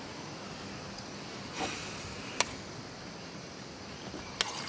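Low, steady outdoor background ambience, with a short breathy sound about two seconds in, a single sharp click just after, and a few small clicks and a rustle near the end.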